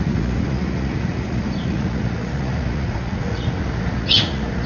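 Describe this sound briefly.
Outdoor ambience in grass: a steady low rumble with faint, repeated small chirps.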